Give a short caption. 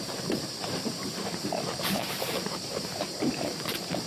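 Black goats feeding on hay at a wooden feeder: straw rustling as it is pulled and munched, with irregular soft knocks and clicks.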